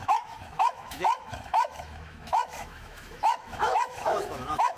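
A grey bully-type dog barking repeatedly in short, loud barks, about two a second.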